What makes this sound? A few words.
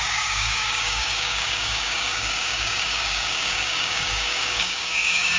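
angle grinder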